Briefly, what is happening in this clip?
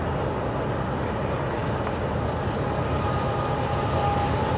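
GE diesel freight locomotives approaching in the distance, a steady low rumble with a faint whine above it that holds level throughout.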